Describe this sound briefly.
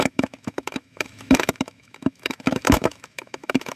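Raindrops falling on a hard surface close to the microphone: a dense, irregular run of sharp taps, some louder than others.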